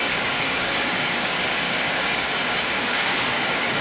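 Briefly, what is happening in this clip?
Steady, loud rushing noise that does not change in level, with no distinct clicks or strokes.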